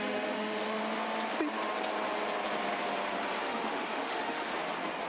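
Peugeot 205 GTI rally car's four-cylinder engine running hard at speed, heard from inside the cabin over steady road and tyre noise. A single sharp knock comes just under one and a half seconds in.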